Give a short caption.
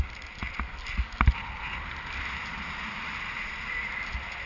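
Wind rushing over a GoPro's microphone in paragliding flight.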